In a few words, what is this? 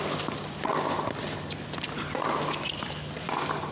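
applause, tennis ball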